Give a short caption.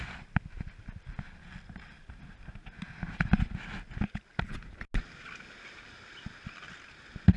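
Rushing whitewater and paddle strokes around an inflatable raft.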